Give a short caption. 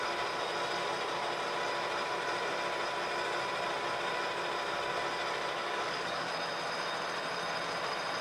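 Metal lathe running with its lead screw turning under power feed. It makes a steady mechanical whir with several steady whining tones.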